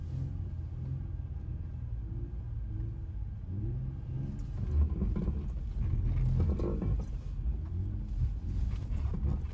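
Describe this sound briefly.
Infiniti G35 coupe's V6 engine heard from inside the cabin while driving on snow, its revs rising and falling.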